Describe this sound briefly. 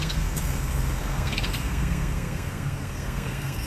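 Birds calling in short, high, buzzy chirps several times.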